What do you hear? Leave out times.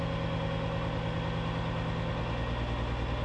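Caterpillar C15 diesel engine of a 2006 Peterbilt 379 semi running steadily at low revs.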